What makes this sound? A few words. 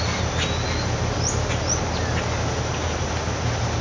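bird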